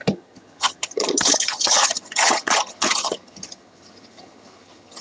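Foil wrapper of a Panini Select basketball card pack crinkling and tearing as it is opened by hand and the cards are slid out. There is a run of crackly rustles for about three seconds, then a few faint ticks.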